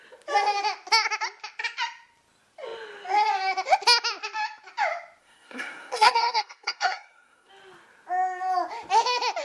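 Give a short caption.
A baby laughing in repeated high-pitched fits of belly laughter, each bout a quick run of chopped "ha" sounds, with short pauses between the bouts.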